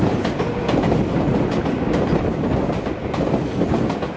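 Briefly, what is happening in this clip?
Nagoya Railroad (Meitetsu) electric train passing through a level crossing, its wheels clattering steadily over the rail joints.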